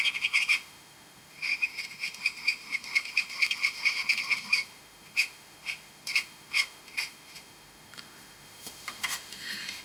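Soldering iron tinning a weak, corroded track on a multimeter circuit board: the flux sizzles and crackles in quick, pulsing stretches, with a few sharp light clicks in between.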